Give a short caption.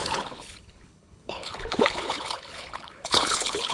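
Water splashing in irregular bursts as a hooked largemouth bass thrashes at the surface while it is reeled in beside the kayak.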